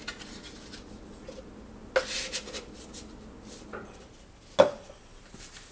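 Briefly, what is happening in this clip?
Kitchen clatter of a glass coffee-maker carafe and a cup being set down on a stone countertop.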